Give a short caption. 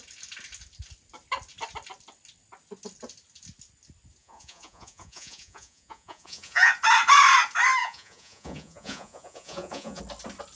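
Chickens clucking in scattered short calls.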